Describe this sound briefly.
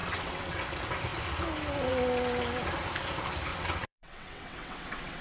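Fish in yellow turmeric broth simmering in a wok: a steady bubbling hiss.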